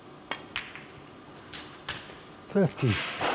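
Snooker shot: a couple of sharp clicks as the cue strikes the cue ball and the cue ball hits a red, then softer knocks as the red is potted. Near the end a brief voice sound, the loudest part, falling in pitch.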